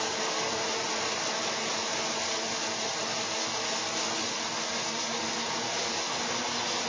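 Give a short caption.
Dahlstrom coil slitting line running, steel strip feeding through the slitter knives and over the roller tables: a loud, steady machine noise with a faint hum.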